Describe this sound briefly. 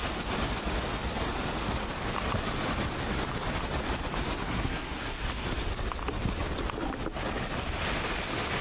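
Steady rushing of a tall mountain waterfall in spate, an even hiss of falling water with no distinct events.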